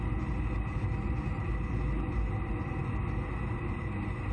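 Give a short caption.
Jet boat running at speed: a loud, steady rush of engine, wind and water noise, heaviest in the low end.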